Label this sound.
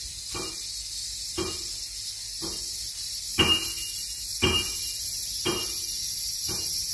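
insects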